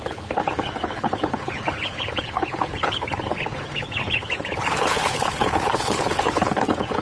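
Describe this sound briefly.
A flock of ducklings peeping and dabbling for feed in a shallow plastic basin of water.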